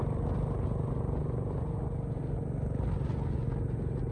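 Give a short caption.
Motorcycle engine running steadily on the move.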